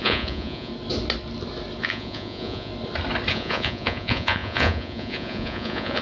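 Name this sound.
power adapter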